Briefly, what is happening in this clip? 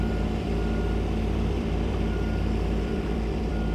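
Volvo EC35C mini excavator's diesel engine running as the machine tracks along, with its travel alarm beeping steadily.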